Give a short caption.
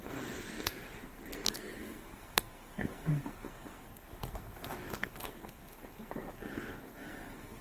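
Plastic LEGO bricks clicking and rattling as they are handled and fitted together, with scattered sharp clicks and a short rustle of loose pieces.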